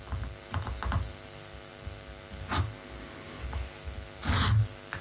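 Hands pressing and smoothing air-dry clay onto a glass bottle: scattered small clicks and taps of fingers on the glass with soft low knocks on the tabletop, and one short, louder rushing noise about four and a half seconds in.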